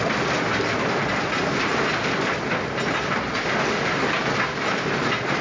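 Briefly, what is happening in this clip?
Rail-Veyor train of electrically driven two-wheeled railcars loaded with ore, running on light-rail track.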